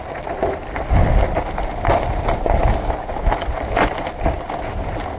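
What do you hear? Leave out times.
Mountain bike riding down a dirt and gravel trail: tyres rumbling over the ground, with irregular knocks and rattles from the bike as it goes over bumps.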